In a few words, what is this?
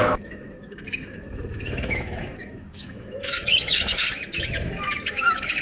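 budgerigar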